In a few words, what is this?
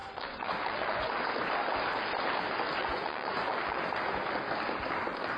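applause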